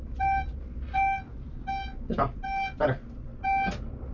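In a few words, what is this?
elevator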